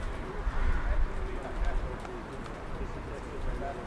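Players' voices calling across the pitch of an empty stadium, faint and distant, over an uneven low rumble.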